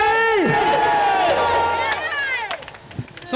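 Men in a crowd shouting long, drawn-out cries that fall in pitch at their ends, over crowd noise. The cries die down about two and a half seconds in and start again at the very end.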